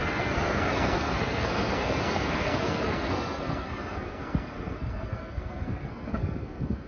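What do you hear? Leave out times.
A Keikyu train running through a station at speed without stopping.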